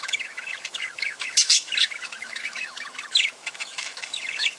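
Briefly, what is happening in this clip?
Budgerigar chatter: a near-continuous run of quick, high chirps and warbles with short breaks.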